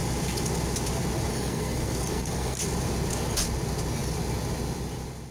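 Ambulance engine idling with a loud, steady low rumble. A wheeled stretcher is loaded into the back with a few sharp clicks and a knock, the loudest about three and a half seconds in. The sound fades out in the last half second.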